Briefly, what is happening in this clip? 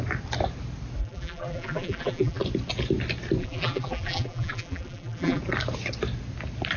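Basset hound chewing romaine lettuce: faint, irregular crisp crunching bites with wet mouth sounds.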